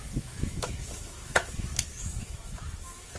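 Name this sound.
engine cover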